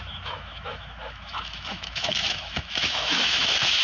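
Footsteps hurrying through dry leaf litter and brush, with irregular rustles and crunches and one sharp snap partway through; a dog is heard as well. The rustling grows louder near the end.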